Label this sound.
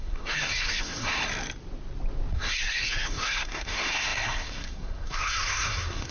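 fishing reel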